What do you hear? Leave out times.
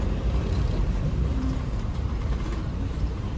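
Toyota Coaster minibus under way: a steady engine and road rumble.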